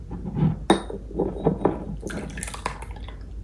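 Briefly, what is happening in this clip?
Kitchen handling sounds: light clinks and knocks of dishes and utensils.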